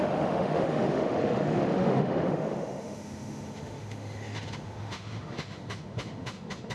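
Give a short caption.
Miniature railway train on the track.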